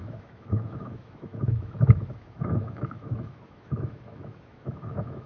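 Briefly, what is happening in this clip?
Lake water slapping and sloshing against the nose of a stand-up paddleboard as it is paddled through small waves: an irregular run of low slaps and splashes.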